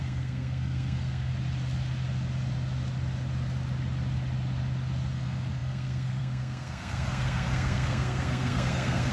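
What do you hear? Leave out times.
Combine harvester engine running steadily while the machine harvests corn, with a constant low hum under the rush of threshing.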